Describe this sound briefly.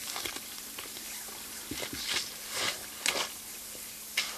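Footsteps crunching on an icy, gravel-strewn dirt road: a slow, uneven series of crunching steps on ice and loose stones.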